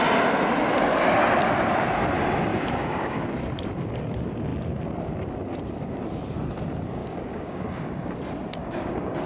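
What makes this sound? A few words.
jet airliner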